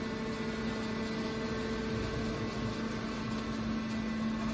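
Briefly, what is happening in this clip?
Hydraulic power unit of a scrap metal baler running: a steady machine hum from its electric motor and pump.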